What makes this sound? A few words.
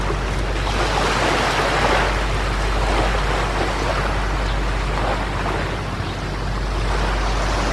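sea waves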